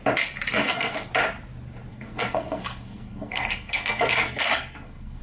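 Light metallic clicks and clinks from small screws being handled and held against an office chair's armrest holes, in several short clusters.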